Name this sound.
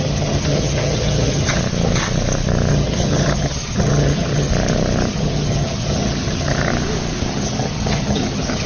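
cat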